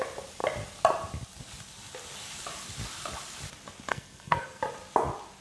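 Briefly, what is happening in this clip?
Wooden spatula scraping thick cheese sauce from a steel bowl and stirring it into a frying pan of sausage and bell peppers, in short bursts of scraping strokes. The pan sizzles underneath.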